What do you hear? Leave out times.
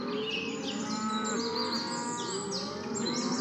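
A herd of cattle mooing, many calls overlapping, with birds chirping busily over them.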